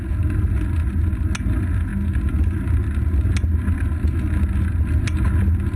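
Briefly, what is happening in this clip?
Riding noise picked up by a GoPro in its housing on a moving bicycle's seat post: a loud, steady low rumble of wind and tyre-on-asphalt vibration, with scattered small clicks and knocks as the mount jolts over bumps in the road.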